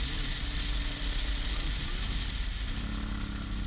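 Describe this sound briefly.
Suzuki DR650 single-cylinder engine running steadily under way on a gravel road, with wind and tyre noise.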